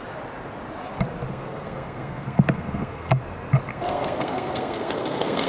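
Outdoor city ambience: a steady background hum broken by a few sharp knocks, about a second and a half, two and a half, three and three and a half seconds in. A little past halfway it changes to a louder, fuller wash of city noise.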